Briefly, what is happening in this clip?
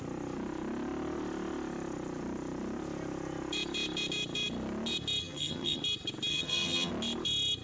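Motorcycle engine revving, its pitch rising and falling again and again as the bike is ridden.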